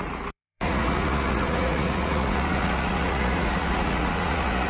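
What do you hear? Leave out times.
Farm tractor engine running steadily as the tractor drives along, heard close up from the driver's seat.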